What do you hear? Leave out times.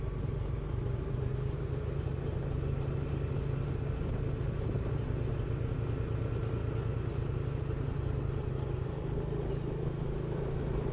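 Motorcycle engine running at a steady low hum while riding along a road.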